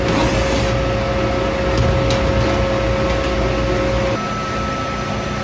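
Steady mechanical hum of running commercial hot water boilers and their combustion blower fans, with a held whine that gives way about four and a half seconds in to a fainter, higher tone as the low rumble eases. A single click about two seconds in.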